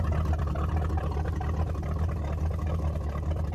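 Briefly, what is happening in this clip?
A 1986 Ski Supreme's 351 Windsor Ford small-block V8 idling steadily on its trailer, its wet exhaust spraying water onto the ground under the transom.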